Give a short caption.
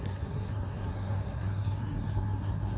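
Vehicle engine running steadily, heard from inside the cab as a low hum under road or wind noise.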